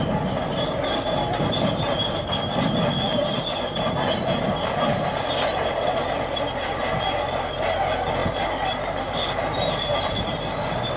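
Crawler tractor working under load pulling a multi-furrow plough: the engine runs steadily under a high, continuous squeal from its tracks.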